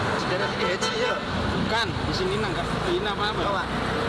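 Voices talking over steady road traffic noise.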